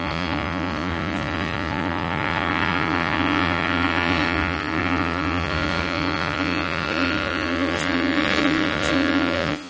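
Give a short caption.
Boeing KC-46 Pegasus tanker's twin Pratt & Whitney PW4062 turbofans running at taxi power.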